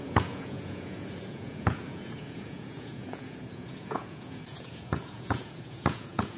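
A series of sharp knocks over a low steady background: two spaced well apart, then from about two-thirds of the way through a quicker run at roughly two a second.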